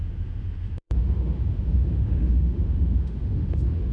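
Running noise of a moving train heard from inside the carriage: a steady low rumble. It breaks off for an instant about a second in and comes back slightly louder.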